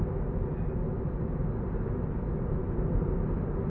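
Steady road and tyre noise heard inside the cabin of a moving car, a low, even rumble with no changes.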